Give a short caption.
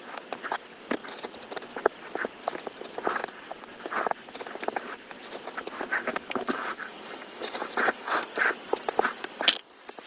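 Precision craft knife cutting paper on a self-healing cutting mat: many short, irregular scratching strokes as the blade drags through the paper in small cuts.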